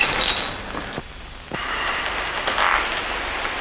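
Tail of a glass crash: a thrown ornament shattering, with shards ringing and tinkling as they die away in the first second, then a faint knock in the quiet that follows.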